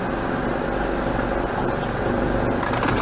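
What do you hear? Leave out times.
Car running at low speed, heard from inside the cabin as a steady low hum.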